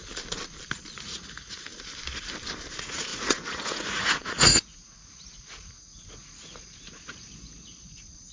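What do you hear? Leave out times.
Handling noises from a nylon ground sheet and tent being laid out: scattered knocks and rustles.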